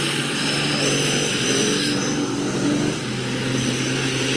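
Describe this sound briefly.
Cummins diesel engine of a Dodge mega truck revving hard under load as it churns through mud, its pitch rising and falling again and again.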